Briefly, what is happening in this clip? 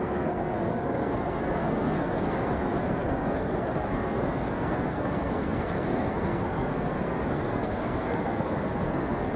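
A car driving on a wet road.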